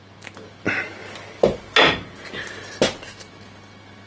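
Pine wooden joint squeezed hard between two hands, giving a few short wooden clicks and knocks, the loudest about two seconds in. The joint flexes but does not break.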